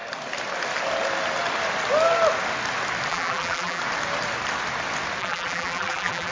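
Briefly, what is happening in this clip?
Large conference-hall audience applauding steadily after a line from the speech.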